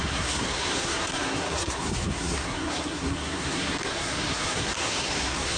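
Street background noise: a steady low rumble of traffic and running engines, with a faint held hum through the middle and a few small clicks.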